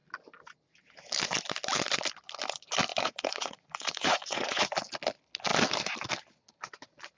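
Foil trading-card pack wrapper crinkling and tearing as it is handled and opened, in several loud bursts from about a second in until about six seconds in. Light ticks and taps of handling come before and after.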